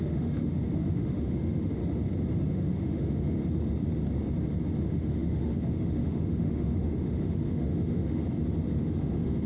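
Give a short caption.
Steady cabin noise of an Airbus A320-family jetliner in flight: the jet engines and rushing airflow heard from inside the cabin, a constant low rumble with a faint steady whine above it.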